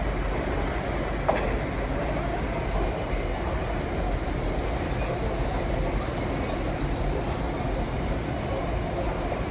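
Vintage IRT Lo-V subway cars rolling into the station along the platform: a steady rumble of steel wheels on the rails, with one sharp clack about one and a half seconds in.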